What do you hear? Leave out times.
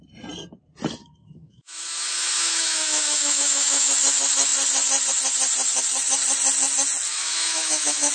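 Power grinder working the edges of a rusted steel sword blade, a steady motor whine over a hiss of metal being ground.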